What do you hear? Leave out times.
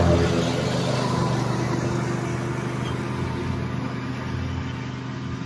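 Cub Cadet Ultima zero-turn mower's engine running steadily with its cutting deck engaged, growing fainter as the mower drives away.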